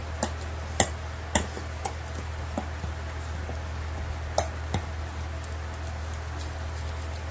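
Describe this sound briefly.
Dog chewing a rubber Kong Widget toy.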